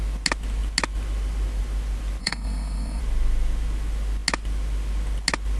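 Computer mouse button clicking: six single clicks spaced irregularly, as files are chosen in a dialog.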